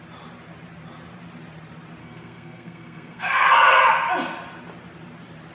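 A man's loud, strained vocal grunt of effort lasting about a second, a little past halfway in, from a lifter straining under a heavy barbell on a back squat. A steady low hum sits underneath.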